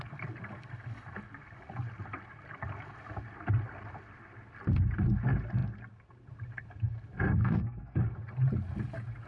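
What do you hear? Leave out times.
Shallow river rapids running steadily, with several loud splashes and sloshes as legs in waders push through the current.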